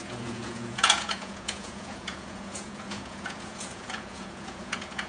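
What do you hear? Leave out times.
Irregular light clicks and clatter.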